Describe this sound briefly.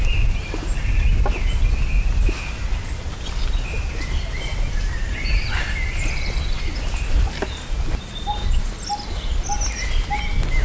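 Outdoor ambience: a steady low rumble of wind on the microphone, with birds chirping and calling throughout.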